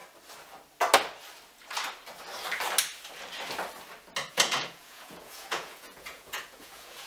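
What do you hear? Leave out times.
Cardboard furniture packaging being cut open and pulled off: plastic strapping snapping under scissors, with cardboard scraping, rustling and knocking against wood.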